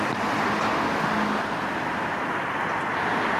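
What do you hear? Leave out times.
Steady road traffic noise, swelling and fading slowly as vehicles pass.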